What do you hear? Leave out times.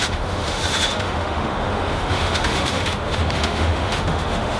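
Steady engine running with a low hum, with short metallic clicks and scrapes from a screwdriver loosening a worm-drive hose clamp on a diesel truck's air-intake pipe.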